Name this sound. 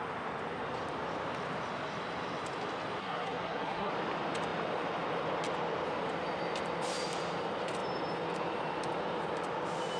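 jet engine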